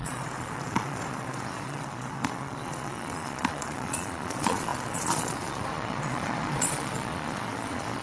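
Scattered sharp taps and clicks, about seven of them at irregular intervals, over a steady low hum.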